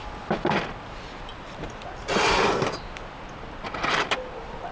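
Cookware handled on a wooden table: a light clink with a brief ringing at the start, then two sharp knocks about half a second in, the loudest sounds. Two short rustling swishes follow, near the middle and later on.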